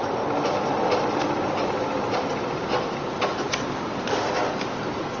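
Felt-tip marker writing a row of small letters, faint scratching strokes of the tip on the writing surface.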